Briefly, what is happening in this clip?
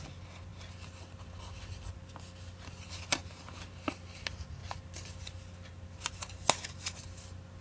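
Origami paper being folded and creased by hand: irregular rustles and sharp crackles as the paper is bent and pressed flat, with clusters of crinkling several times. A faint steady hum lies underneath.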